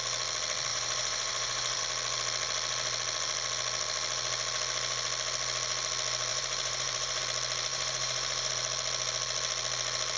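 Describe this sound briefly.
Home-movie film projector running: a steady mechanical whir from its motor and film transport.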